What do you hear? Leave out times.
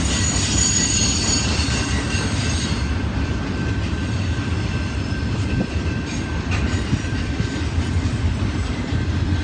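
Double-stack intermodal container train rolling past: a steady low rumble of the well cars on the rails, with high-pitched wheel squeal that comes and goes several times.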